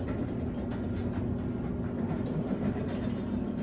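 Electric garage door opener running steadily, its motor humming as the sectional door rolls up its tracks, with small rattles and clicks from the rollers.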